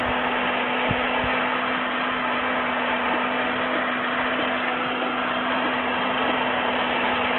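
Steady hiss of road and cabin noise with a constant electrical hum, as picked up by a dashcam inside a car moving in traffic.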